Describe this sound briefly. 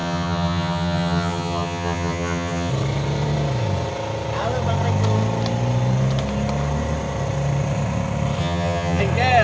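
An engine running steadily, its pitch sagging and recovering several times, with voices in the background.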